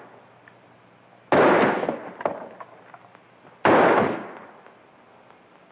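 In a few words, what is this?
gunshot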